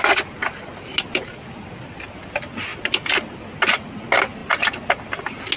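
Hard plastic parts of a small cup-shaped USB air purifier being handled and fitted together: a string of irregular clicks, taps and short scrapes.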